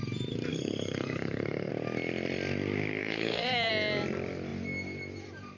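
A passing vehicle's engine, loud and steady, growing to its loudest about four seconds in and then fading away near the end.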